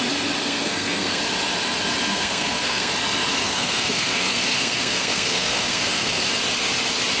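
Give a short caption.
Band saw of a semi-automatic maxi roll paper cutting machine running, cutting a jumbo roll of tissue paper into maxi rolls: a steady whirring hiss with a faint low hum.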